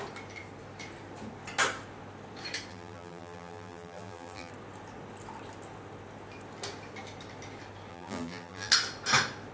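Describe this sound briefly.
Hinged hand-held citrus squeezer pressing citrus juice into a mixing glass, with scattered clinks and knocks of metal bar tools against glass.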